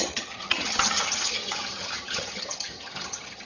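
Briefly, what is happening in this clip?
Carrots, ice cubes and ice water poured from a glass dish into a stainless steel colander in a sink: splashing water with the ice clattering against the metal. The carrots are being strained out of their ice bath.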